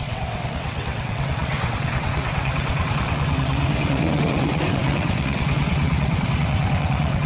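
An engine running steadily with a fast, even low throb, growing gradually louder.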